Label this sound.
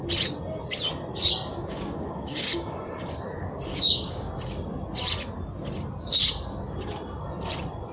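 sparrow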